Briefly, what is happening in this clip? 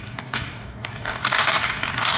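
Hard plastic candy packaging handled close to the microphone: sharp clicks from the flip-top lid of an Ice Breakers Ice Cubes gum container, and short bursts of rapid clicking as the gum pieces rattle in the plastic.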